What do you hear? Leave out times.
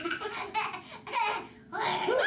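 A toddler girl laughing hard in fits of rapid belly laughs that break off and start again.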